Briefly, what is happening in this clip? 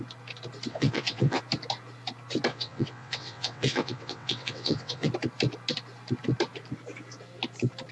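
Typing on a computer keyboard: faint, irregular runs of key clicks with short pauses, over a low steady hum.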